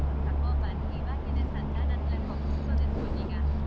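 Motorcycle engine idling with a steady low hum.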